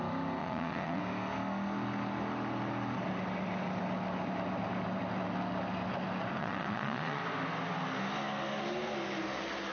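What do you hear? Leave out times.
Big-tire no-prep drag cars' engines running loudly at the starting line.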